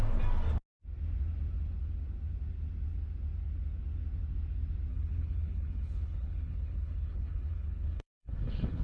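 Low, steady engine rumble inside a U-Haul moving truck's cab while it waits in a slow line of traffic. It cuts out briefly near the start and again near the end; around the cuts the cab noise is louder, as at highway speed.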